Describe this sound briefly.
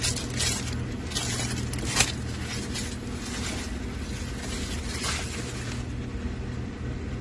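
Hands handling a tablet, its cardboard box and plastic wrapping: scattered clicks, taps and rustles over a steady low hum.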